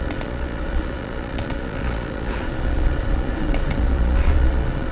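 Three computer mouse clicks, each a quick double tick of the button pressed and released, over a faint steady hum.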